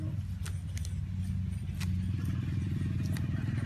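A small engine running steadily, its low, fast-pulsing hum growing a little louder toward the end, with a few faint clicks over it.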